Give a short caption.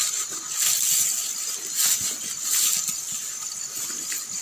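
A cow grazing, ripping mouthfuls of grass in irregular tearing crunches.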